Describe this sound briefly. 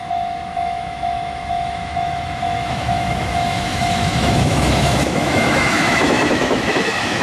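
Super Green Shuttle Liner container freight train passing at speed, its wheels clattering over the rail joints.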